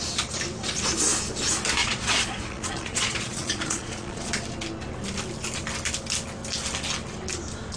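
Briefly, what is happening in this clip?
Close-up eating sounds of fried chicken being torn apart by hand on its paper wrapper and chewed. There are irregular crackles, rustles and wet smacks throughout.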